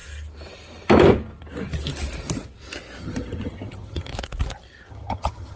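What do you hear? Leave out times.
Hand tools being handled and set down.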